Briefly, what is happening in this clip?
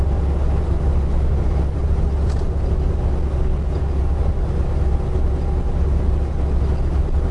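Semi truck at highway cruising speed: steady low engine drone and road noise as heard from the cab.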